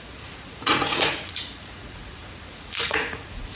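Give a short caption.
Plastic lipstick tubes being handled and opened.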